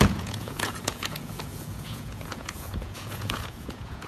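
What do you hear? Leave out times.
Plastic rice-flour bag crinkling and rustling, with a knife scraping at its mouth, as flour is tipped out into a plastic bowl.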